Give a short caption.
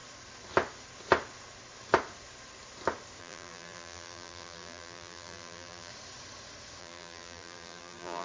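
Chef's knife slicing an onion on a cutting board.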